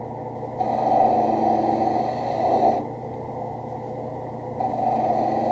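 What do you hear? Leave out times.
Drill press running with a sanding drum, its motor humming steadily, while a leather holster's edge is pressed against the spinning drum.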